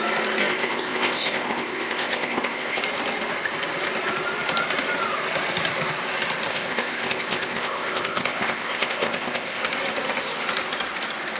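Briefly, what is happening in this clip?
Large-scale model freight train rolling past close by, its cars' metal wheels clicking rapidly and evenly over the track with a steady rolling rumble.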